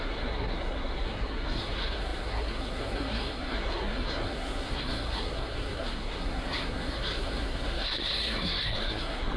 夫人村, Nangan Township - Near the sea
Sound of the waves, Housing renovation, Standing on the rocky shore